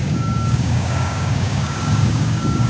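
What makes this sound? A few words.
reversing alarm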